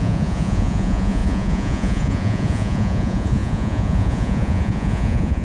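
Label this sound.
traffic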